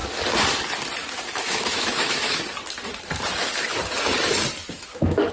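A cardboard box being opened by hand and a plastic-wrapped insulated jug slid out of it: scraping and rustling of cardboard and plastic wrap, with a thump near the end.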